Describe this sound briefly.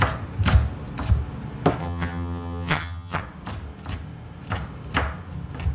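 Chef's knife slicing green chili peppers on a plastic cutting board.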